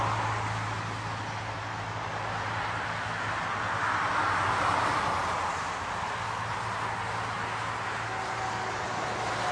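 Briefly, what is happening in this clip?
Highway traffic with cars and trucks passing one after another.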